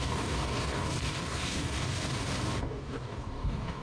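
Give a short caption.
Chef's knife chopping garlic on a cutting board: single knocks and quick runs of chops.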